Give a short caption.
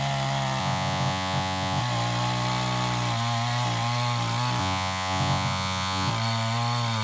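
Petrol chainsaw running at high revs while cutting through a log, its note wavering as the chain bites under load.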